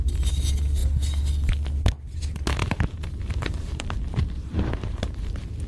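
Blocks of gym chalk being crushed and crumbled: a dense run of crisp crunches and crackles, a few sharper cracks about one and a half to two and a half seconds in, over a steady low rumble.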